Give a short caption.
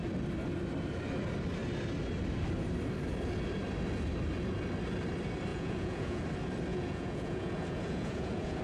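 Freight cars of a Norfolk Southern mixed freight train rolling steadily past close by: a continuous rumble and clatter of steel wheels on rail.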